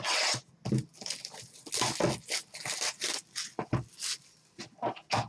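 Trading-card pack or box wrapping crinkling and tearing in a run of quick, irregular rips as it is torn open.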